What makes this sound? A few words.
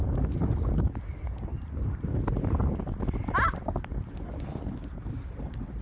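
dirt bike engine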